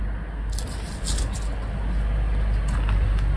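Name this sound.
traffic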